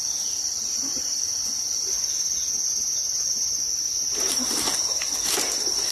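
Steady high-pitched insect drone throughout; from about four seconds in, a few footsteps in sandals on grass and dry leaves.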